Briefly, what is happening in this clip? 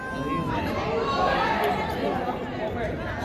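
Indoor basketball game: a ball being dribbled and sneakers squeaking in short chirps on the hardwood court, with shouting from players and spectators.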